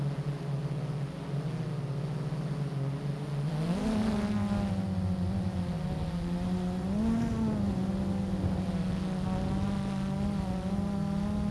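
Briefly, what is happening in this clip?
Blade 350 QX quadcopter's electric motors and propellers droning steadily, heard from the camera on board.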